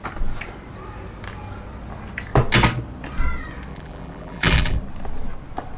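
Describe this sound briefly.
Plastic meat packaging rustling and crinkling, with about a dozen irregular sharp clicks and knocks as sausages and patties are handled and laid on a metal grill rack.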